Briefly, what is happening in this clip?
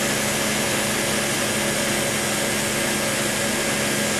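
Dremel rotary tool spinning a small cutter at high speed as it routes MDF: a steady high whine with a hiss of cutting over it.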